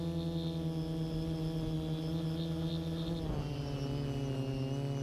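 Quadcopter drone's electric motors and propellers whining steadily, close to the camera. The pitch drops a step about three seconds in as the motors slow.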